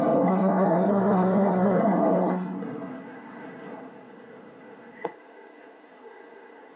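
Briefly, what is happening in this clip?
Crossfire C3 12-inch subwoofer in a sealed box driven hard with a low test tone.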